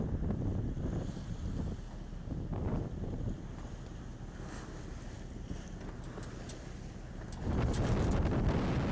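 Wind buffeting the microphone on the deck of a moving sailboat, a steady rushing noise that gets much louder about seven and a half seconds in.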